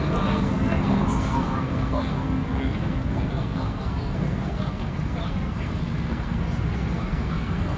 Baseball, a group of people are singing, Rode NT4+Zoom H4n
New Taipei City, Taiwan, 12 February, ~16:00